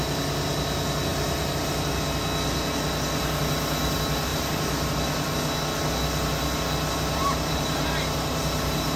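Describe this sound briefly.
A wake-surf tow boat's inboard engine running at a steady speed, one constant drone with no change in pitch, over the rush of water from the boat's wake.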